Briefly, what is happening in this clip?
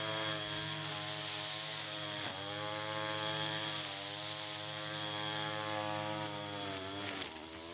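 Gas-powered string trimmer running at high revs while cutting grass, its engine note dipping briefly several times.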